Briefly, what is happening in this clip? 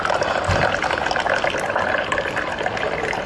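Tea poured in a long stream from a silver Moroccan teapot held high into a small tea glass, splashing steadily. This is the repeated pouring from height that mixes the tea.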